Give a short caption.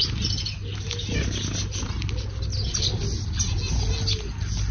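Mixed aviary finches, zebra finches among them, chirping and twittering with many short high calls.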